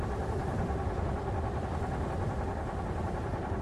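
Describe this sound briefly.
Snowmobile engine running.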